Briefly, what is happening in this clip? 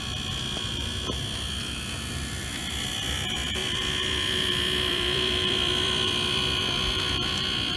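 Steady high-pitched motor whine of an N-scale Atlas RS-3 model diesel locomotive running along the track, driven by a TCS DCC decoder.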